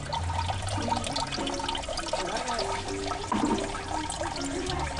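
Wet trickling and sloshing of cashew-apple juice from a mound of trampled fruit being bound with rope for pressing, with one sharp knock about three and a half seconds in.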